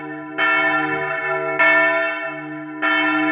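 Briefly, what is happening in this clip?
Large church bell, a Marinelli bell of 1876 tuned to a slightly sharp E (Mi3), swinging full circle.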